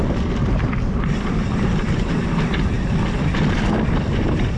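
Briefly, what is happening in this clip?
Steady rushing rumble of wind on the camera microphone and tyres rolling over a gravel track, with a few short knocks from bumps.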